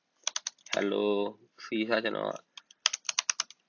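Typing on a computer keyboard: a few keystrokes about half a second in, then a quick run of about seven keystrokes near the end.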